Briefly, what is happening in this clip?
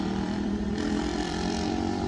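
Dense city road traffic: cars, buses and motorcycles running in a steady rumble.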